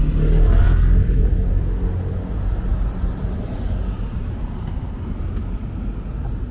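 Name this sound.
car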